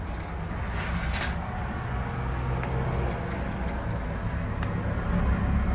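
Glass bangles clinking in short jingles several times as the wrists move while a knife cuts a steamed finger-millet dhokla, over a steady low rumble.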